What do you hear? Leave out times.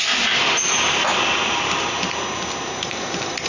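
Makino S56 CNC vertical machining center running under power.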